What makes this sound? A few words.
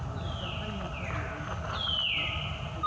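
animal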